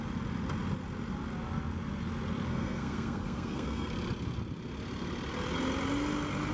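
KCIC400AF high-speed inspection train, an electric CR400AF-type trainset, running past with a steady low rumble. A faint rising whine comes in about five and a half seconds in.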